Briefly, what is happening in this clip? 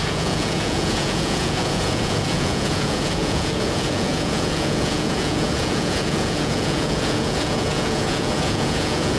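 2001 Komori Lithrone four-colour sheetfed offset press running: a loud, continuous mechanical clatter and hum from its feeder and printing units.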